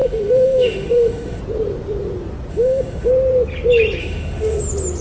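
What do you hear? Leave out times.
Park bird ambience laid over the picture: birds calling, with runs of low hooting notes and high chirps that slide downward.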